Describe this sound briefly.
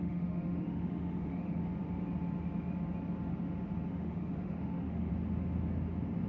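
Steady, unbroken low drone of a RO-RO ferry's onboard engines and machinery, heard from aboard the ship, with a constant deep hum.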